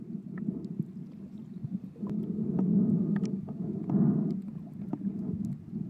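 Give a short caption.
Muffled underwater sound picked up by an iPhone 4 inside a sealed waterproof case: a steady low rumble of moving water with scattered sharp clicks and knocks and a few louder swells.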